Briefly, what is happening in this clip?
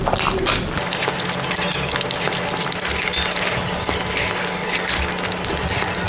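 A person eating close to the microphone: biting and chewing food, with scattered crunches and wet clicks.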